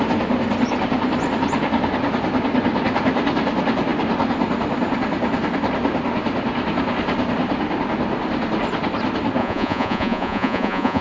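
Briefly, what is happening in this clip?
Narrow-gauge steam locomotive working a train.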